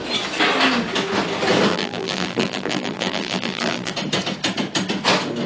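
Irregular clicking and clattering of a mechanism, typical of an old coin-operated working model running behind glass.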